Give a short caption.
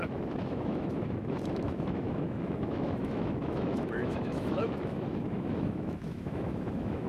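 Steady wind buffeting the camera microphone.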